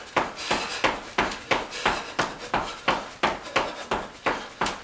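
Sneakered feet landing on a hard floor in quick high-knee running in place, a steady beat of about three footfalls a second.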